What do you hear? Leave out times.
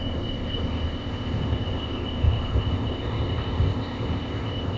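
Transperth A-series electric train braking into the platform, its wheels rumbling and squealing.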